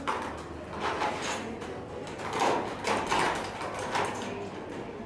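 Students packing up: a run of short rustling and sliding sounds from a laptop being slipped into its case and school bags being handled.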